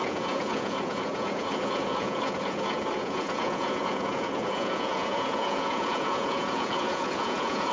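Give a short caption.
Ruston & Hornsby steam traction engine running, a steady mechanical clatter mixed with the hiss of steam.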